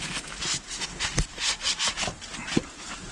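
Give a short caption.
Rustling and irregular clicks and knocks of hands moving parts and wiring about while working.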